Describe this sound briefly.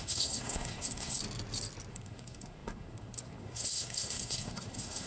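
A large ring of metal keys jangling in several bursts, with clicks and scrapes as keys are tried in a door lock.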